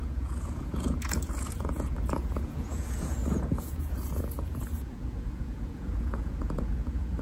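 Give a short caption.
Domestic cat purring faintly and steadily.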